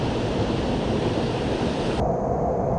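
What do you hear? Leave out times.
Mountain stream water rushing steadily.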